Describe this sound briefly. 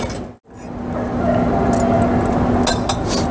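Knife and fork clinking and scraping on a china plate as a piece of roast meat is cut, with a few sharp clinks spread through.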